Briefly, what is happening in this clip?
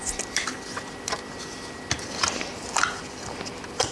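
Scattered clicks and knocks from handling a small plastic pull-through knife sharpener with a suction base as it is set on the table, a knife blade is laid in its slot and the sharpener is pressed down.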